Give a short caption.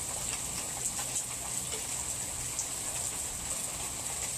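Steady heavy rain falling on a garden and patio, with water streaming off the roof edge.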